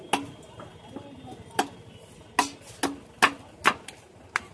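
A blade chopping through a fish onto a wooden block: about eight sharp knocks at uneven intervals, coming faster in the second half.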